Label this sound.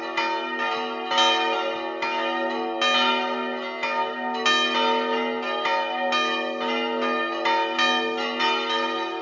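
church bell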